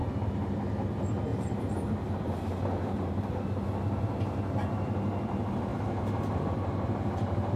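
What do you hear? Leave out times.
JR Kyushu 305 series electric train running, heard from inside the motor car MoHa 305-101: a steady rumble of wheels on rail with a faint whine from the traction motors rising slowly in pitch.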